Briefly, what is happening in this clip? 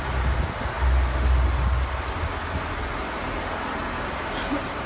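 JR KiHa 48 diesel railcar idling at the platform.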